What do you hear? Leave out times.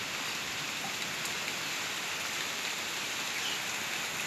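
Steady rain falling on corrugated roof sheeting, a continuous even hiss.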